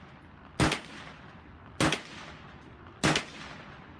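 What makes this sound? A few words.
gunshot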